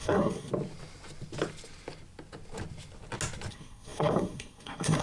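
Hands working a plastic crankcase ventilation hose off the CCV system on a bench: scattered clicks and knocks of plastic parts with rustling handling noise.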